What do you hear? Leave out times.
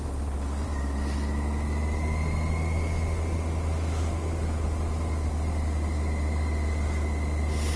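Kawasaki GTR1400 motorcycle being ridden at road speed: steady wind rumble on the microphone over the inline-four engine's drone.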